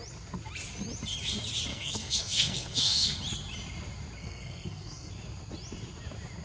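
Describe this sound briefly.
Steady high-pitched chorus of insects in the forest.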